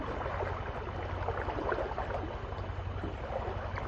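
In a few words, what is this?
gold pan water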